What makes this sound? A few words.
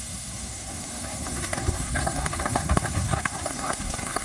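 voices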